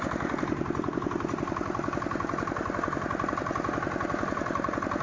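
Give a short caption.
Walk-behind power reaper's engine running steadily under load as the machine cuts rice, with a fast, even firing rhythm.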